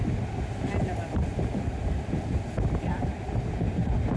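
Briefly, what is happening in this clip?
Passenger train carriage running at speed: a steady low rumble with irregular clicks and knocks from the wheels and the coach.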